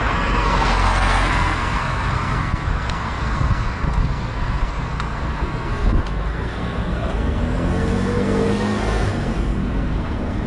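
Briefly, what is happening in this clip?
City street traffic.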